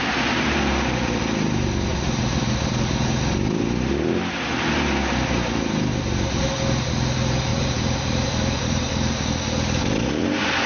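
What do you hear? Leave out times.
A 1967 Austin-Healey 3000 Mark III BJ8's straight-six engine idles steadily.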